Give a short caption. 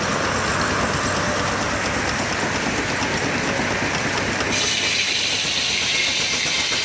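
Mobile steam engine driving an antique circular sawmill: steady, loud machinery running with a high hissing layer that comes and goes.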